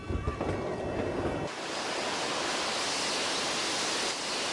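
Airliner emergency exit door being opened with a few low thumps, then about a second and a half in a steady rushing hiss starts and holds: the door's escape slide inflating.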